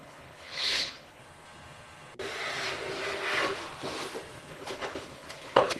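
A leather work boot being handled on a workbench: a brief swish about a second in, then rustling and rubbing of the leather, and a few light knocks near the end, the loudest as the boot is set down on the table.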